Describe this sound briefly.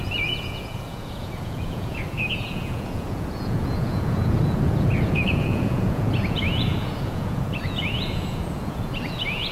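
Songbirds singing repeated short chirping phrases and quick trills, over a low outdoor rumble that swells and fades.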